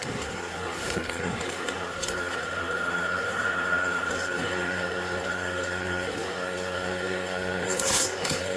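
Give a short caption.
Zippo lighter being worked.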